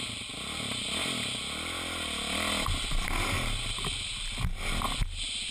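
Dirt bike engine revving up and easing back as the bike rides up a wooden pallet ramp and over a fallen log. In the second half come knocks and clatter as the bike bumps over the pallet and log, with the hardest thumps near the end.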